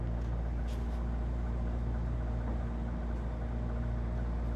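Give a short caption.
City transit bus running with a steady engine and drivetrain drone and a constant low hum, heard from on board.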